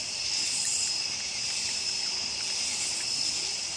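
Steady high-pitched chorus of night insects, such as crickets, carrying on without a break.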